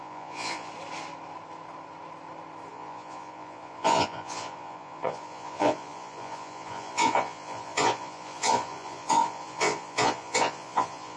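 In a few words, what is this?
spatula stirring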